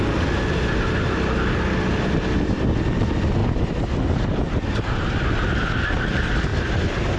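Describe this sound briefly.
Sodi SR4 390cc kart's single-cylinder four-stroke engine running continuously at race pace.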